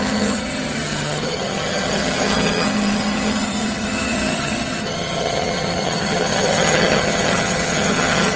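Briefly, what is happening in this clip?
Porsche GT3 R race car's flat-six engine heard from inside the cockpit under full throttle.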